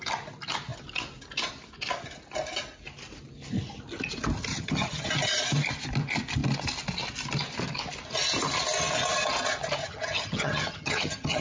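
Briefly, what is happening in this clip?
Pit bulls licking stainless steel divided feeding plates, the tongue and teeth clinking and scraping on the metal in quick irregular bursts.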